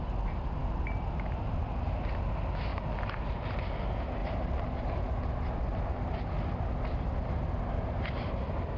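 Steady, loud outdoor rumble and hiss with no speech, of the kind traffic and wind on a handheld camera's microphone make, with a brief high chirp about a second in.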